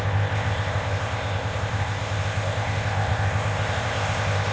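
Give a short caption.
Farm tractor's diesel engine running steadily under load while its rear rotary implement grinds through weeds and soil: a steady low drone with a noisy wash over it.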